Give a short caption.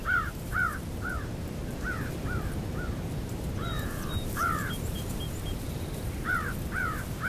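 Bald eagles calling: groups of thin, high, quickly repeated chittering notes, broken by short pauses and coming again and again. A steady low rumble of wind lies underneath.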